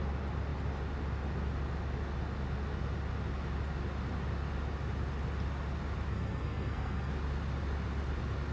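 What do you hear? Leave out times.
Steady low hum.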